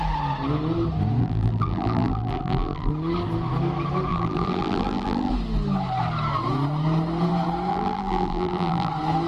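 Engines of Seven-style open sports cars revving up and down again and again through tight manoeuvres, with tyres squealing in the turns.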